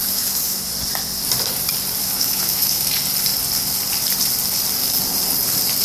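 Bacon and shiitake mushrooms frying in oil in a pan: a steady sizzling hiss with scattered small pops and crackles.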